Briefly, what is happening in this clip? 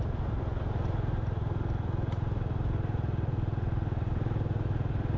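Honda Future motorcycle's single-cylinder four-stroke engine running steadily while riding, with road noise.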